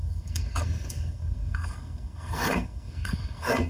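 A pencil scratching on wood as an angle line is marked on a leg along a straightedge, in two short strokes late on, over a faint low hum.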